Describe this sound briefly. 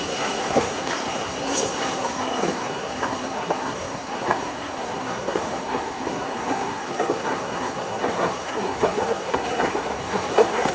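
Escalator running as it carries a rider down.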